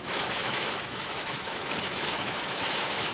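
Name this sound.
rain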